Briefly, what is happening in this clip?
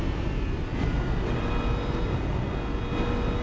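Lamborghini Super Trofeo race car's V10 heard from inside the cabin at racing speed, its pitch rising and falling through gear changes.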